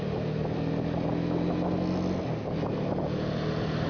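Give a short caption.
Hero Karizma XMR 210's single-cylinder, liquid-cooled 210cc engine under way, its pitch climbing through each gear and dropping at each upshift several times, over wind and road noise. Even at high revs it sounds smooth and refined.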